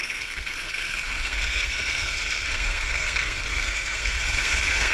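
Skis sliding and scraping over packed snow, a steady hiss that slowly grows louder, over a low rumble of wind on the microphone.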